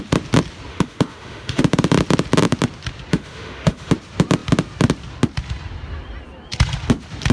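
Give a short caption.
Fireworks display.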